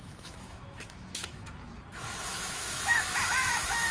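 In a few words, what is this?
rooster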